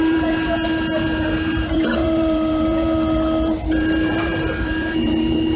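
Computer-controlled engraving machine engraving a pocketknife's scale: a steady motor hum with whining tones that shift to new pitches every second or two as the machine moves through the lettering.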